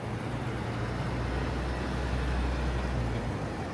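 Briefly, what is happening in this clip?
Road traffic: motor vehicles passing close by.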